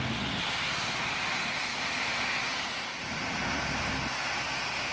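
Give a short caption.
Leonardo AW189 helicopter's twin turboshaft engines and rotor running on the ground.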